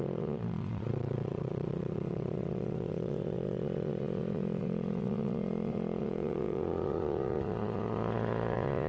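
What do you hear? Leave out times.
Yamaha R15 V3's single-cylinder engine through an aftermarket Villan exhaust, under way and accelerating.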